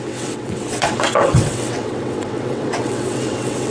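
A clothes iron being handled and set down onto a paper towel over a silicone baking mat: a few light knocks and a paper rustle about a second in, ending in a soft thud, over a faint steady hum.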